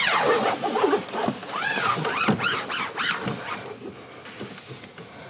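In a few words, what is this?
cleaning cloth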